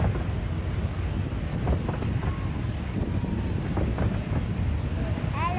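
Narrow-gauge railway carriages running along the track: a steady low rumble with irregular clicks of the wheels over the rail joints.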